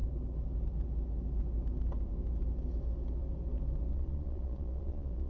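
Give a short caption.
A car driving on a paved road, heard from inside the cabin: a steady low rumble of engine and tyre noise, with faint shifting engine tones and a few brief faint clicks.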